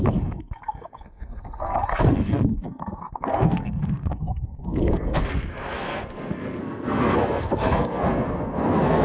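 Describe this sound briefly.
Surf washing over a camera held in the water, which goes under: loud, uneven splashing and churning of turbulent water in repeated surges, muffled while submerged.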